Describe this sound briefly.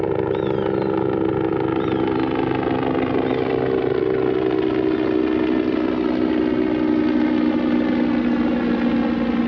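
An engine running steadily, a continuous drone whose pitch slowly falls.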